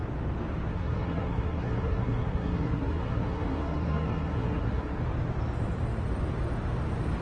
Sound from the Church of Saint Agnes at 10 AM in Midtown, Manhattan.